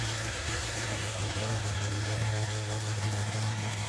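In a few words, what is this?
motorcycle engine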